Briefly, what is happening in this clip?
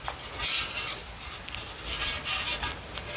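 Hands turning a bare-metal scooter exhaust pipe, skin rubbing and scraping on the steel in short bursts.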